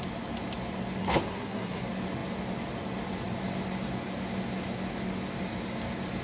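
Steady low mechanical hum, like a fan or air-conditioning unit running, with a single sharp knock about a second in.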